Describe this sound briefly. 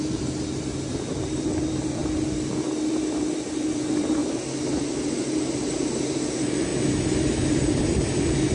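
Boeing 747-8's GEnx-2B turbofan running on the ground during an operational check after an engine change.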